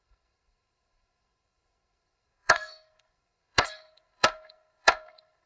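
Five pistol shots from a Glock 43 9mm fitted with a home-made muzzle brake: the first almost three seconds in, then four more in quick succession. Each shot is followed by a brief ringing tone, the steel target being hit.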